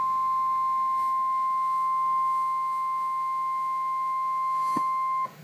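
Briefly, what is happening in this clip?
NOAA Weather Radio warning alarm tone.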